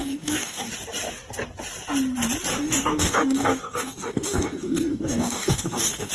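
A hound whining in a series of short, wavering cries.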